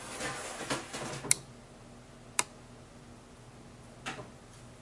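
Wide metal putty knife scraping wet acrylic gesso across gatorboard for about a second and a half, then a few sharp clicks spaced a second or more apart.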